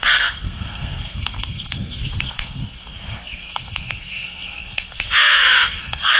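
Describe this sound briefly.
Crows cawing.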